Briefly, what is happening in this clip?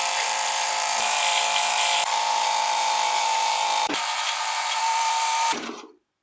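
Electric scroll saw running and cutting a wooden board along a paper pattern: a steady motor and blade noise with a constant whine.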